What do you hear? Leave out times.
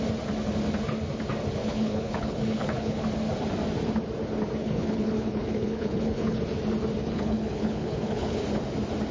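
Wheat pouring from a gravity grain wagon's chute through a steel grate into a grain pit, over the steady hum of farm machinery running.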